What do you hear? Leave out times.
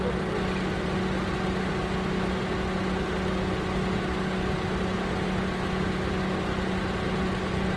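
Steady hum of an engine idling, holding one low pitch.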